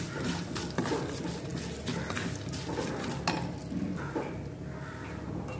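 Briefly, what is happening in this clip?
Plastic spatula stirring cashews, poppy seeds and fennel seeds frying in oil in a nonstick kadai: repeated scraping and clicking against the pan over a sizzle.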